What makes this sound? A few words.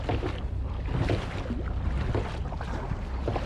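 kayak paddle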